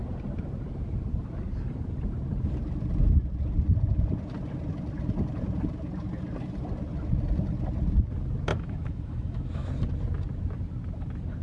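Pontoon boat under way on its quiet Mercury outboard motor at slow cruising speed, with wind buffeting the microphone. A steady low hum runs through the middle, and there are a few gusty thumps about three and a half seconds in.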